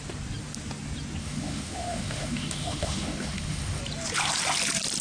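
A hooked bass splashing and thrashing at the surface as it is reeled to the boat, with a loud burst of splashing near the end. Faint bird chirps come before it.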